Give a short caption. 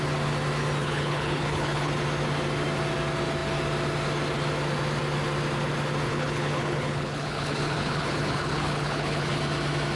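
A combine running steadily with a constant low hum while its power-folding grain tank covers close and open again.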